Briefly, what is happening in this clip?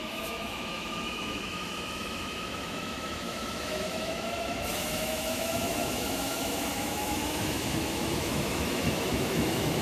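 Seoul Subway Line 8 electric train pulling out of the station. Its inverter and traction motors whine in several tones that rise steadily in pitch as it accelerates.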